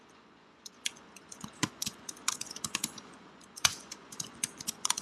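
Typing on a computer keyboard: irregular key clicks that start about half a second in, a few keystrokes louder than the rest.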